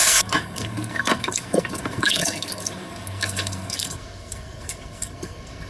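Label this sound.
tap water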